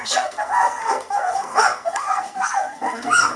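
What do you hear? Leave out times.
Litter of jämthund puppies yelping and whining, many short high cries overlapping one another.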